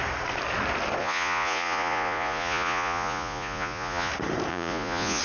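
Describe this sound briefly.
Ice hockey rink sounds: skate blades scraping the ice.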